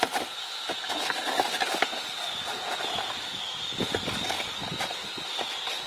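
Cloth rag rubbing and scrubbing inside a plastic truck cup holder, with irregular rustles and small clicks as it is wiped clean of sticky residue.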